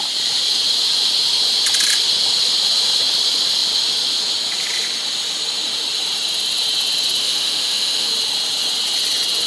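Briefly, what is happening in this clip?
Rainforest insect chorus: a steady high, shrill drone of many insects, with a few brief higher chirps and clicks over it.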